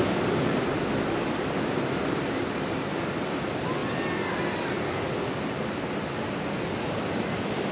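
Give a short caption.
Sea surf breaking and washing up a sandy beach: a continuous rush of water that swells each time a wave breaks, several times.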